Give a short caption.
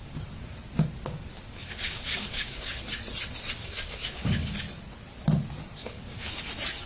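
Floured bread dough being rolled into balls between the palms.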